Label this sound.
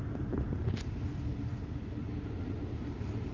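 diesel locomotive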